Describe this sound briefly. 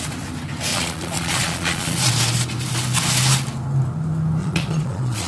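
Paper towel rustling and crinkling in bursts as hands fold it around chopped pickled radish and squeeze the water out of it.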